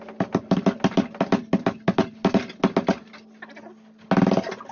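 Rapid flurry of bare-knuckle punches on a heavy punching bag hung from a freestanding stand: about six quick thuds a second for about three seconds. A short scuffing burst follows near the end.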